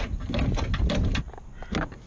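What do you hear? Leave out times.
Hands working up inside a car's front wheel well behind the plastic fender liner.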